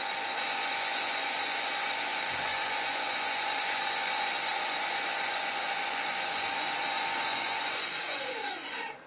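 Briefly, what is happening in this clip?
Schutte WU 400 grinding machine running with its grinding wheel spinning: a steady high whine over a hiss.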